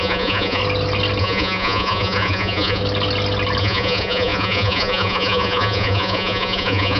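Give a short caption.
Aquarium pump running: a steady trickle of small drips and splashes of water over a low, steady motor hum.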